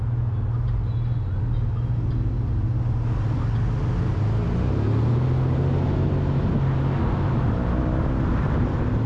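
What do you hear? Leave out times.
Car driving on a city road.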